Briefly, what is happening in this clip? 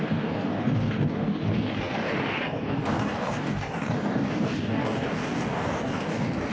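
Film soundtrack of a western chase through a collapsing canyon: a loud, continuous rumble of falling rock and galloping horses.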